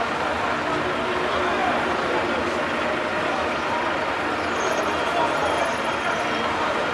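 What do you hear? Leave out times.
A large coach bus running at a standstill, with a crowd of people talking around it.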